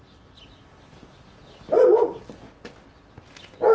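A dog barks twice, once about two seconds in and again near the end.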